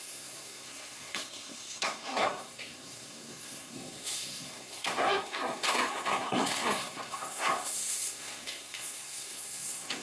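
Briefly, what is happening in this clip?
Meat sizzling on a barbecue grill with a steady hiss, broken now and then by the spatula scraping and tapping against the grill grates as the chicken and burgers are turned.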